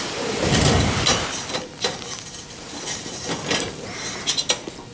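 Soft rustling and handling of small camping gear, with a few short, sharp clicks: one about a second in and a cluster near the end.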